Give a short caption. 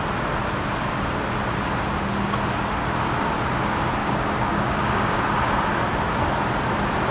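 Norfolk Southern train rolling past: a steady, loud rumble with a low, even engine hum throughout.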